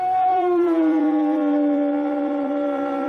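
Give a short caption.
A siren-like wailing tone that holds steady.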